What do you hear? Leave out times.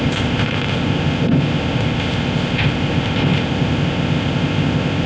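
Tape being pulled off a roll and wrapped around a wire bundle, heard as scattered short crackles and taps.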